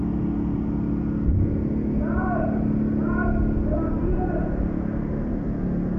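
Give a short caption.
Street ambience: a steady low hum runs throughout.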